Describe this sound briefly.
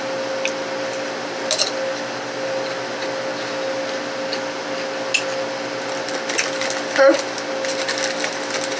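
Doritos Tangy Ranch tortilla chips being bitten and chewed.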